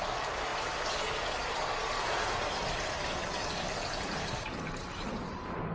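Steady rush of running water, a dense even hiss that thins out about four and a half seconds in.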